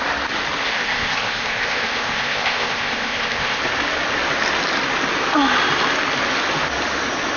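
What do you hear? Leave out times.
Shallow rocky stream running steadily.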